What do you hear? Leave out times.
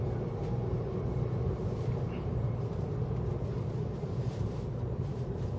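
Steady low rumble of a Taiwan High Speed Rail 700T train running at speed, heard inside the passenger car.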